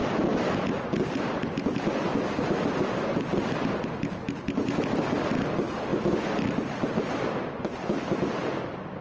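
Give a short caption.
Two Zena NR.1 fireworks fired together.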